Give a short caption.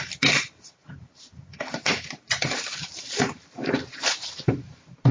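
Cardboard trading-card box being opened by hand: scratchy tearing and scraping of the cardboard and seal, with scattered sharp clicks and taps as it is handled and turned.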